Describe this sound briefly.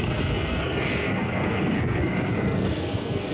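Helicopter rotor and turbine running loudly as it hovers and sets down on a ship's deck to land, mixed with wind buffeting the microphone.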